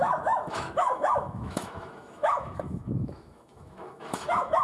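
A dog barking repeatedly in quick clusters, with two sharp knocks, about two seconds in and near the end, from the spring-loaded mechanical log splitter's blade striking a log.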